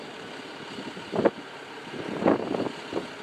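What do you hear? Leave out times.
Diesel engines of a front-end wheel loader and a dump truck running, with several short, louder bursts of noise.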